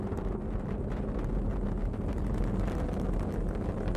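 Falcon 9 rocket's first-stage engines heard from the ground during ascent: a steady low rumble with fine crackling.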